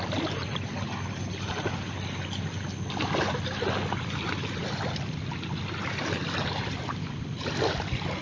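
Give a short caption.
Feet splashing and sloshing through shallow, muddy floodwater in irregular steps, over a steady trickle of running water.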